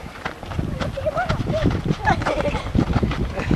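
Children's high voices calling out and chattering while they run and play, with thudding running feet on dirt. About half a second in, a low rumble and the thuds grow louder.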